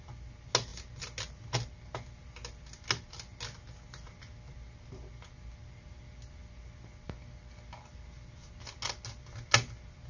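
Scattered light metallic clicks and taps of a screwdriver driving small screws into a laptop's internal frame, coming in three short bunches with the loudest click near the end.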